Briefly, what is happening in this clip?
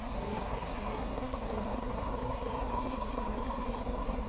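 Scania R 450 truck's 13-litre straight-six diesel idling steadily.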